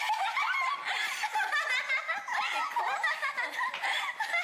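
Several young women laughing together, loud and unbroken, their laughs overlapping.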